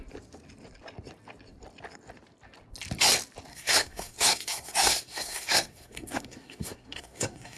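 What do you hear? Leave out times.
A person eating close to the microphone.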